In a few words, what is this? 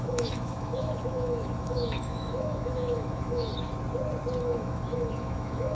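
dove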